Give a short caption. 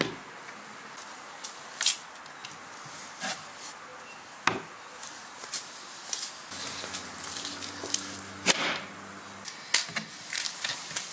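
Homemade wooden folding table being unfolded and set up: scattered sharp wooden knocks and clicks from its frame, hinges and latches, with stretches of scraping and rattling handling.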